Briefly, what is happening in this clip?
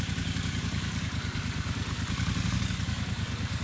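Triumph Bobber's 1200 cc parallel-twin engine running close by.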